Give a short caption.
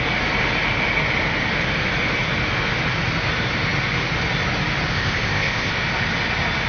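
HO scale model coal hopper cars rolling past on the track, their wheels clicking rapidly over the rail joints.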